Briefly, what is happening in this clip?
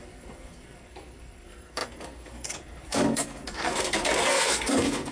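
Hand tools and small metal parts being handled and set down on a workbench.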